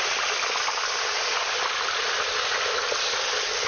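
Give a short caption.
Fish deep-frying in hot oil in a plough-disc pan: loud, steady bubbling and crackling. The fish were just put in, and the oil bubbles hard until they are crisp enough on one side to turn.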